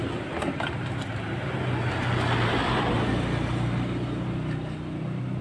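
Motor vehicle engine running close by, a steady low hum that swells and fades as a vehicle passes about halfway through, with a few light clicks about half a second in.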